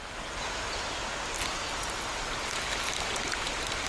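Steady, even outdoor hiss by a creek, with a few faint clicks.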